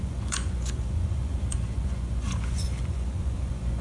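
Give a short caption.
A few faint, scattered clicks and ticks as the spur gear and clutch bell of a Traxxas Revo 3.3 nitro are worked by hand to check the gear mesh.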